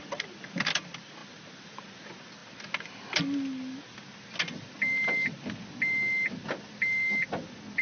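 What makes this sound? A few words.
car chime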